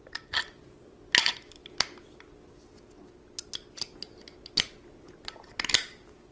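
Irregular sharp metallic clicks and snaps from a Harrington & Richardson American Double Action five-shot .38 S&W revolver whose action is being worked by hand, about a dozen of them, with the loudest around a second in and near the end.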